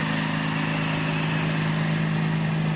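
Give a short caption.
18 hp Briggs & Stratton horizontal twin of a Sears Roper GT18 garden tractor running steadily, driving its 42-inch shaft-driven snowblower as it blows snow.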